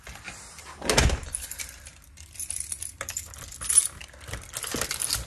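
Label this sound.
keys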